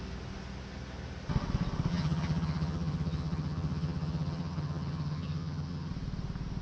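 Motorcycle engine running with a rapid low throb, which starts abruptly about one and a half seconds in over a steady low hum of traffic and wind.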